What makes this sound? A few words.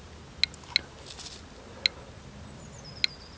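Geiger counter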